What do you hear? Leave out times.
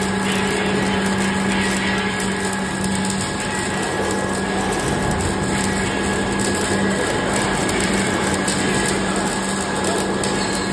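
Helix flight welding machine running with a steady hum while its welding arc crackles continuously, welding a spiral screw blade onto a steel pipe.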